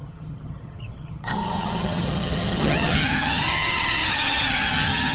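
FPV racing quadcopter motors spinning up and taking off. Its whine starts about one and a half seconds in, rises sharply in pitch about a second later as the throttle is punched, then wavers up and down with the throttle.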